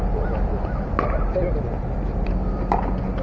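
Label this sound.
pickleball paddle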